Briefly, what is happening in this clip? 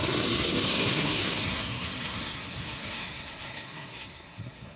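Narrow-gauge passenger coaches rolling along the rails with a clickety-clack as the arriving train slows.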